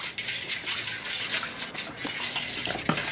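A coiled wire whisk churning a thin green pandan agar-agar mixture in a pot, a steady liquid swishing with a few light clicks of metal on the pot.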